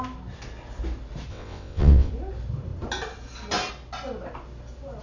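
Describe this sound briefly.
Serving utensils clinking and scraping in metal cooking pots and against plates, with cutlery clinking, as food is dished out at a table: a string of sharp, irregularly spaced clinks.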